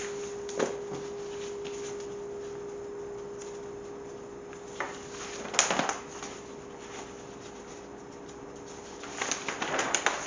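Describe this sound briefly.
Large paper plan sheets rustling and crinkling in irregular bursts as they are handled and laid out on a wooden table, over a steady hum.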